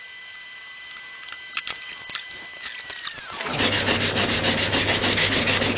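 Wood veneer on a cabinet corner being sanded by hand with fine sandpaper, fast even back-and-forth rubbing strokes that start about three and a half seconds in, flushing the veneer edge at the corner. Before that, only a few light ticks.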